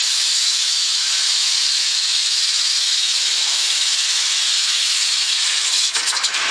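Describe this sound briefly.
Large circular head saw of a sawmill ripping lengthwise through a log on the carriage, a loud, steady, high-pitched sawing noise.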